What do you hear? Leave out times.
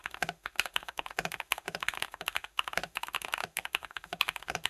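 Fast, continuous typing on a TM680 mechanical keyboard with factory-lubed Gateron Milky Yellow Pro linear switches on a steel plate, fitted with PE foam, the tempest mod and case foam.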